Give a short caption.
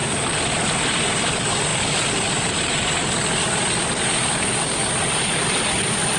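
Class 37 diesel locomotive 37714's English Electric V12 engine working hard, heard from the open window of the coach behind it.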